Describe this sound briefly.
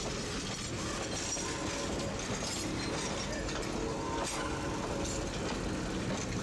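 Vintage steel passenger coaches of a steam excursion train rolling slowly past close by, their wheels clacking over the rail joints with a steady rumble.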